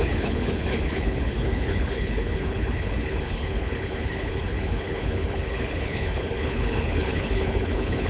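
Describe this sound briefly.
Norfolk Southern coal train's hopper cars rolling steadily past: a continuous heavy rumble with wheels clicking over the rail joints and a faint high whine from the wheels.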